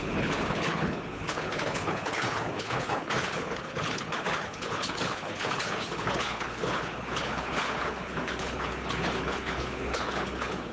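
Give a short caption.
Hydraulic demolition machine ripping at a building's eaves and corrugated metal roofing.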